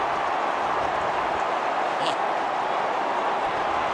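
Large stadium crowd cheering, a dense and steady wall of noise, celebrating the goal that seals the premiership.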